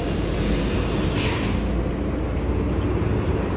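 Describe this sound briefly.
LiAZ-6213.65 articulated diesel bus running at a stop.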